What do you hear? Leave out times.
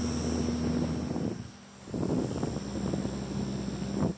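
Small 5 V DC motors spinning the plastic propellers of a homemade toy plane, a steady whirring hum.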